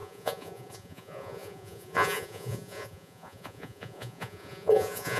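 A kitchen utensil knocking and scraping against a metal cooking pot as the last of the thick natilla custard is scraped out. There are about five sharp knocks, each ringing briefly, with the loudest about two seconds in and about four and a half seconds in, and faint scrapes between them.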